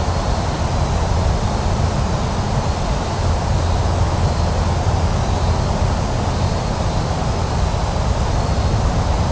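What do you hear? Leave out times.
Steady outdoor background noise: a low rumble with a fainter hiss above it and no distinct events.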